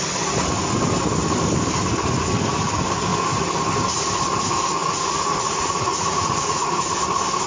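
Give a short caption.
Air compressor running steadily, with the high hiss of a paint spray gun's air.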